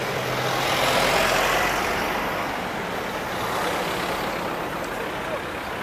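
A motor vehicle passing on the street: engine and tyre noise swells to a peak about a second in, then fades away.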